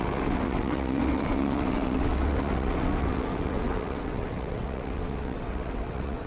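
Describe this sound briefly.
City street traffic.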